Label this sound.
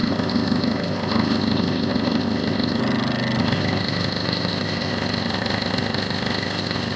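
milling machine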